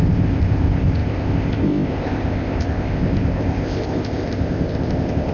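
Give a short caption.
Wind buffeting the microphone outdoors: a steady low rumble with no letup.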